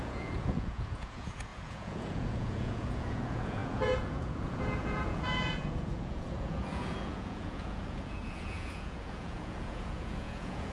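Steady street-traffic rumble with a vehicle horn sounding twice: a brief toot about four seconds in, then a slightly longer one a second later.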